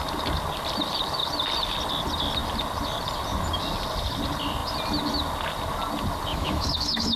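Songbirds chirping: rapid runs of short, sliding notes in several bursts, busiest near the end, over a faint steady hum and a low rumble.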